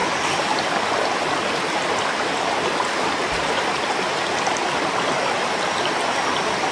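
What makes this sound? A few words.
stream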